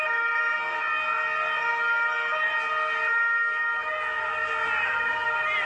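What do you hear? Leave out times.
Two-tone police siren sounding steadily, switching back and forth between a low and a high note, over shouting crowd voices.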